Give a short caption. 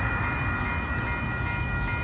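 Railway crossing warning bell ringing steadily as the crossing signals activate for an approaching train, over a low rumble.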